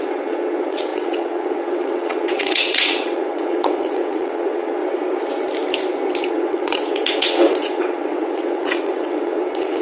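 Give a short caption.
Cooked crab and shrimp shells being cracked and picked apart by hand while eating.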